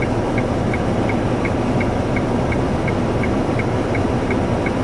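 Car turn-signal indicator ticking steadily, between two and three clicks a second, over the steady hum of the engine and tyres heard from inside the car.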